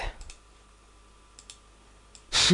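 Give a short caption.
A few faint clicks of a computer mouse and keyboard.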